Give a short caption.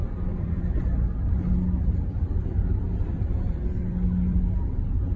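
Tomorrowland Transit Authority PeopleMover ride car running along its track, heard on board.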